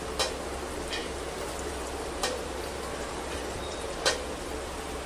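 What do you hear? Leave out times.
Sweet potato fries deep-frying in hot oil: a steady sizzle with a handful of sharp pops.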